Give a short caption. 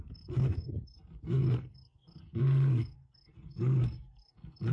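Male lion's roaring bout.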